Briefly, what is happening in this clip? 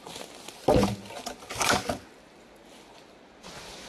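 Sawn wooden logs knocking as they are dropped onto a pile.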